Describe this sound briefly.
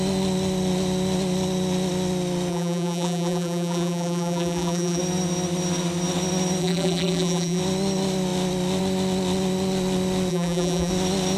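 Flip FPV quadcopter's brushless motors and propellers whining steadily, heard close up from a camera mounted on the frame. The pitch lifts slightly a few times as the throttle changes.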